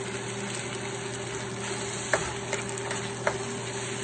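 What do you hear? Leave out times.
Food sizzling as it is stir-fried in a nonstick frying pan, a metal spatula stirring and scraping through it with scattered sharp clicks against the pan.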